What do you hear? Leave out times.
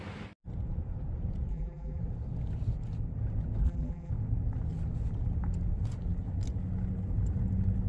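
Pickup truck driving slowly, a steady low engine and road rumble heard from inside the cab.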